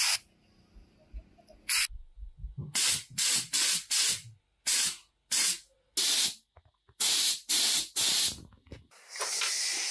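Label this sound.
sprayer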